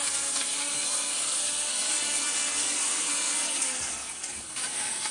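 Electric mixer grinder switched on abruptly and running steadily at full speed, its blades grinding tamarind, green chilies and salt in a steel jar into a paste.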